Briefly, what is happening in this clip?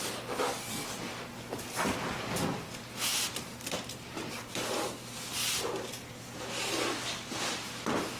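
Marker scraping along cardboard in irregular short strokes while the outline of a rubber inner tube is traced, mixed with rubbing and shuffling on the cardboard.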